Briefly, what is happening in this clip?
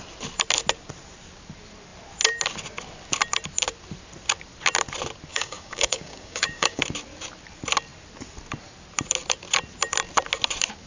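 Felt-tip marker writing on paper: an irregular run of short, sharp scratches and taps as the letters are stroked out.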